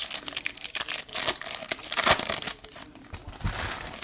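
Foil trading-card pack wrapper crinkling and rustling in the hands, a dense run of quick crackles and clicks, sharpest a little after two seconds in and again near the end.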